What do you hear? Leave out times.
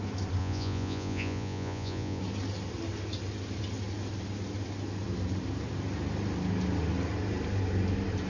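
Idli-batter bondas deep-frying in hot oil in an iron kadai: a steady sizzle with small scattered crackles.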